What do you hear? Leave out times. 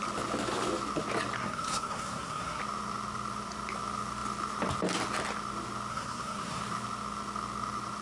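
Ritz crackers being bitten and chewed.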